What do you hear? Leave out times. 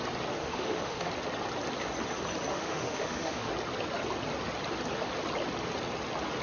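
Shallow rocky mountain stream running over stones: a steady rush of flowing water.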